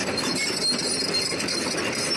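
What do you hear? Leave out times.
Tata Hitachi Zaxis 220LC hydraulic excavator working: its diesel engine runs steadily under load, with a dense metallic clatter and rattle all through.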